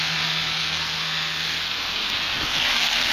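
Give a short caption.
Traffic on a rain-wet street.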